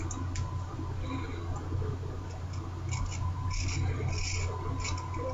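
Nanjie safety razor blade scraping through lathered stubble on the chin and upper lip, an against-the-grain pass. It comes as a string of short, crisp rasping strokes, the loudest a little past the middle.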